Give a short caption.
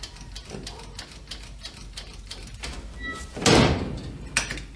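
Scattered clicks and knocks as the ignition key and controls under the dash of a 1968 Dodge D100 pickup are worked.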